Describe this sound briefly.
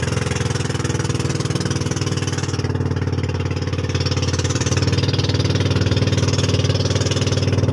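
Motorized outrigger boat's engine running steadily under way, with water rushing along the hull.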